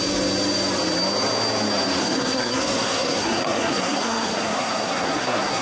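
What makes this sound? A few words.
vacuum cleaner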